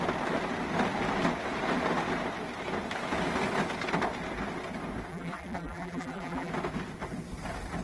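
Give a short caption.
Rain falling on a Peugeot Partner van's roof and windows.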